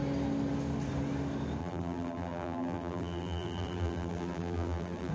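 Ropeway gondola cabin running through the terminal machinery: a steady mechanical rumble and rattle, with a short high squeal right at the start and another about three and a half seconds in.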